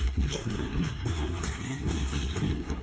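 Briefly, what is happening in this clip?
Low rumbling handling noise with irregular knocks and clicks, like footsteps and movement on wooden floorboards.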